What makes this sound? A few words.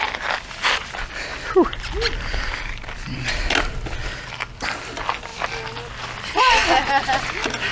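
speech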